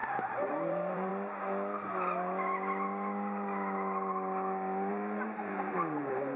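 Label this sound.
rally car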